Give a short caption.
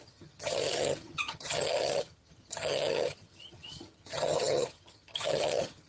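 Hand-milking a goat into an aluminium pot.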